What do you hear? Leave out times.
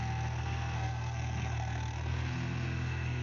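New Holland 4710 tractor's three-cylinder diesel engine running steadily under load, pulling a rotavator through flooded paddy mud.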